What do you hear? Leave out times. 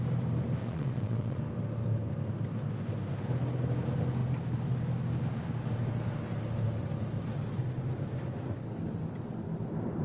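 Motor vehicle driving along a road, heard from inside the cabin: steady engine hum and road noise.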